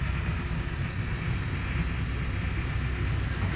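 Steady low rumble with a faint hiss from a stove running under a pot of mung bean stew that is heating up but not yet at the boil.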